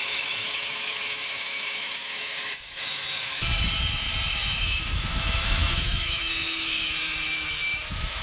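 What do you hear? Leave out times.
Angle grinder with a cutoff wheel running and cutting thin steel.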